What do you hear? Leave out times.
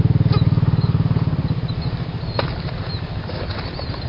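Small motorboat's engine running at a steady pitch as the boat crosses the water.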